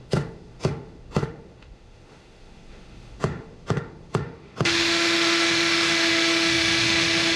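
Seven hammer blows, four and then three, driving an anchor into the concrete pad. Then an electric drill runs steadily for about three seconds and stops abruptly.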